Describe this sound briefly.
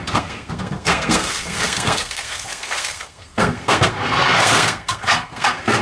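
A plastic bag being handled, rustling and crinkling in bursts, with short knocks and clatter of things set down on a wooden table.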